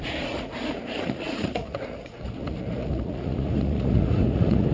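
Low rumble of wind and movement on a moving camera's microphone, with a few light knocks in the first two seconds.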